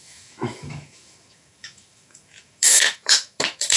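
Aluminium drink cans being handled and set down on a hard floor: a couple of faint knocks, then four or five sharp clicks in quick succession about two and a half seconds in.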